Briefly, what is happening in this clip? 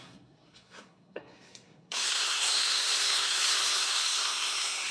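Scattered knocks and scrapes of wood and metal as a board is set down and clamped in a vise.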